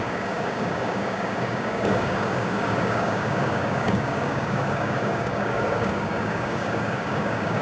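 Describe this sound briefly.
Car engine and tyre noise heard from inside the cabin while driving at a steady cruise, with a low steady drone and occasional small rattles.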